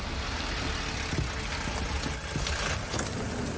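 A van's engine and road noise as it drives, a steady low rumble with a few faint knocks.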